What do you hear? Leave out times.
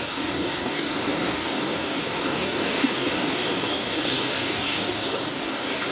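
Steady rushing sound like running water from a stream, with a few short high chirps like birds now and then.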